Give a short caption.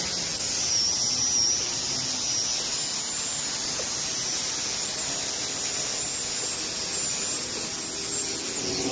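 Handheld circular saw with a DeWalt diamond blade cutting through asphalt, a steady gritty hiss under a high whine that wavers in pitch as the blade is loaded.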